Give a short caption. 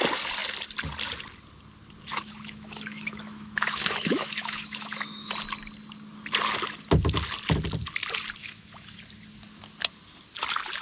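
Irregular splashing and sloshing at the water's surface beside a kayak as a hooked smallmouth bass thrashes and is landed. Under it runs a steady high insect drone, and a short chirp comes a few times.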